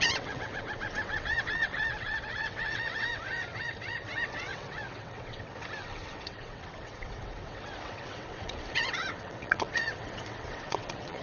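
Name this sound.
bird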